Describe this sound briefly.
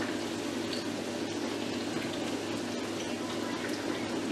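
Plantain fritters (maruya) frying in hot oil in a pan: a steady sizzle with scattered small pops and crackles.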